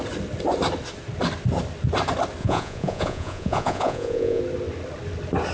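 Pen writing on paper: a quick run of short scratchy strokes for about four seconds, then a single stroke near the end, over a faint steady hum.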